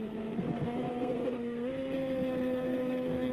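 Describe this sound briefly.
Brushless motor of a HobbyKing Small Bolt twin-hull RC boat whining at a steady pitch, heard close-up from a camera strapped to the boat.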